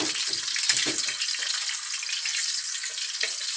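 Red sausages sizzling in hot oil in a frying pan, a steady hiss, with a few short knocks of the spatula against the pan in the first second or so.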